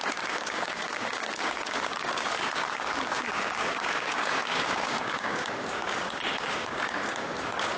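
A crowd applauding, many hands clapping at once. The clapping eases off a little in the second half and stops shortly before the end.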